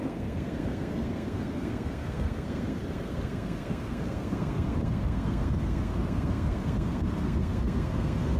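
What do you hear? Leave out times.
Wind buffeting the microphone in a low, uneven rumble, over the steady wash of ocean surf.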